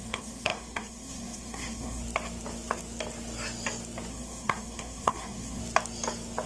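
Wooden spatula stirring chopped shallots and garlic in a non-stick frying pan, knocking and scraping against the pan in irregular light taps, about two to three a second, over a faint sizzle of frying oil.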